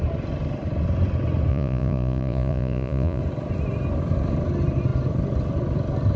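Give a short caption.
An engine running steadily.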